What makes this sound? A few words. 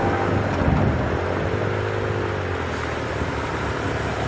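helicopter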